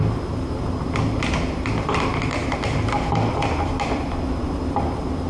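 Hand screwdriver turning the screws of a wall switch plate: a cluster of small sharp clicks and ticks of the tip working in the screw heads, densest through the middle.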